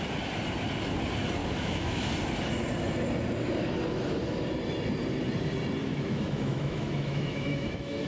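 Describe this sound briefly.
A train running past on the rails: a loud, steady rush of wheels on track.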